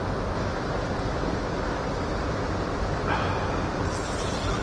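Steady rush of a fast-flowing river, with wind noise on the microphone. A brief, higher hiss joins it in the last two seconds.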